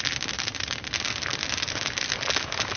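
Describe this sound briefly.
Open wood campfire burning steadily, with a dense run of small crackles and pops.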